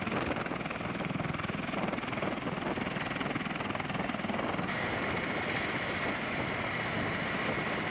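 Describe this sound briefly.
MV-22 Osprey tiltrotors running on the ground: a steady, loud rush of rotor and turboshaft engine noise with a high, even turbine whine.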